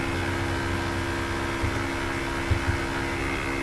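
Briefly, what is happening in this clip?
Steady electrical mains hum in the recording, with a few faint clicks now and then.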